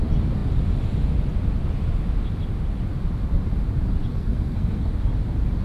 Jiuxianglan, Taimali Township 台東縣 - on the beach
on the beach, Sound of the waves